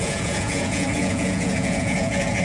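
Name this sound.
truck engine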